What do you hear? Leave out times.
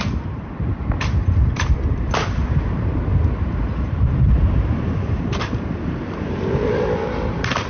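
Sharp, irregular cracks from an honor guard's drill: boots stamping and rifles striking and being slapped in the manual of arms, about ten hits spread unevenly, over a steady low rumble.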